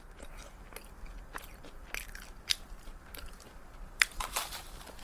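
A person chewing food close to the microphone: irregular wet mouth clicks and smacks, several a second, a few of them louder near the middle and about three-quarters through.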